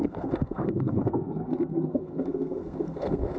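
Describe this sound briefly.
Underwater sound picked up by a camera held below the surface: a muffled low rumble and hum of the water with frequent sharp clicks and crackles throughout.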